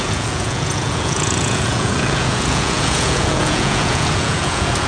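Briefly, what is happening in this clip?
Steady road traffic rumbling past, vehicle engines and tyres on the street.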